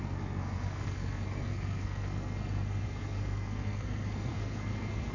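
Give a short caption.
A car driving on a paved road: steady engine hum and tyre noise.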